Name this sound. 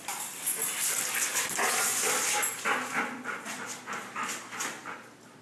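dog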